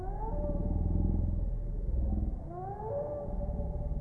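Two rising animal calls about two and a half seconds apart, each gliding up in pitch and then holding a steady note.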